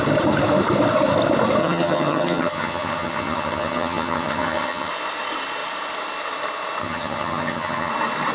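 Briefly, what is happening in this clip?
Scuba diver's exhaled bubbles from the regulator, heard underwater.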